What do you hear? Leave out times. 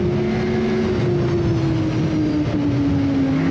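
Snowmobile engine running under way, its pitch rising and falling with the throttle.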